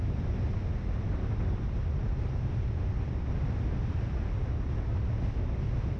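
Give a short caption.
Steady road and wind noise of a car driving, a low rumble that holds even throughout with no breaks.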